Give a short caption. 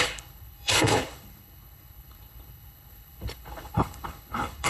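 Scattered light clicks and taps of a nut driver and hands on the plastic and metal parts of a Hi-Blow linear air pump as its diaphragm is taken off.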